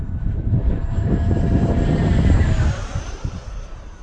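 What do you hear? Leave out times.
E-flite F-15 Eagle RC jet's 64 mm electric ducted fan whining as the model makes a low pass. It grows louder.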